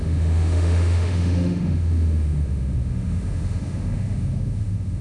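A motor vehicle engine idling, a steady low rumble that is loudest in the first two seconds and then eases a little.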